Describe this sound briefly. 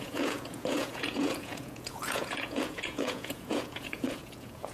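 Close-miked chewing, soft and wet.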